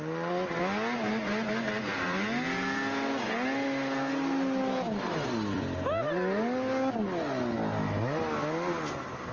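Snowmobile engine revving hard in deep powder. Its pitch climbs and falls as the throttle is worked, dipping about three times, and it is loudest as the sled sprays past close by about five seconds in.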